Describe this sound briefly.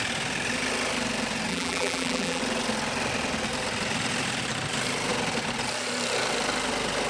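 TackLife 12-volt mini reciprocating saw running steadily, its blade cutting back and forth through a 4x4 wooden post.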